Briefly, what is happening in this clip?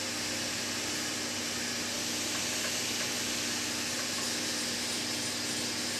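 Steady machine hum with several fixed tones.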